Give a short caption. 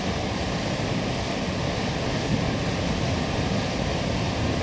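A standing JR Freight EF210 electric locomotive with its cooling blowers running: a steady rushing drone.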